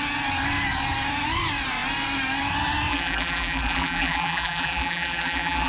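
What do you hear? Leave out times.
Small FPV drone's motors and propellers whining steadily in flight. The pitch wavers and dips briefly several times as the throttle changes.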